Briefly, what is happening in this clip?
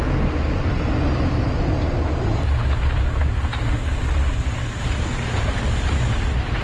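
Mountain bike ridden hard in a race, heard from the rider's camera: a steady heavy rumble of wind buffeting the microphone over rolling tyre noise.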